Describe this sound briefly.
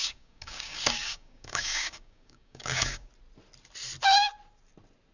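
A lump of potato charcoal scraped and rubbed across smooth heavy paper.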